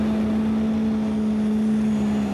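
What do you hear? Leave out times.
Super stock diesel Dodge Ram pulling truck at full throttle under the load of a pulling sled.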